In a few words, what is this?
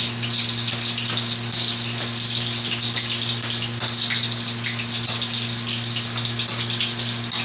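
spoon and bowl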